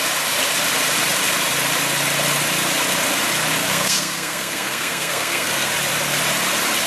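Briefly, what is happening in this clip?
Small rock waterfall splashing into a garden koi pond: a steady rushing of falling water, with a faint low hum under it.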